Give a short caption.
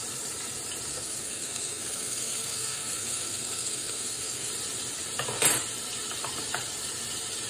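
Meat sizzling in a frying pan, a steady hiss.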